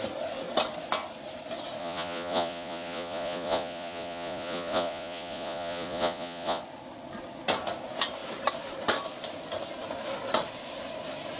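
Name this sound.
wok stir-frying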